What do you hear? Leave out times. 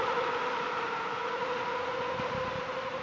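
The 12 kW hub motor of a 72-volt electric bike whines under way, over wind rush.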